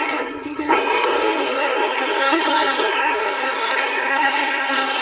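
Diesel locomotive air horn sounding one long, steady, chord-like blast.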